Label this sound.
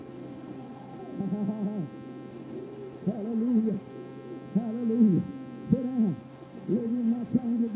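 voice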